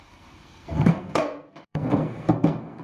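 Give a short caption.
A skateboard knocking and clacking against a wooden skate box with a metal edge: several sharp thumps, some with a short scrape or ring after them, as the board and trucks land on the box and slide along it.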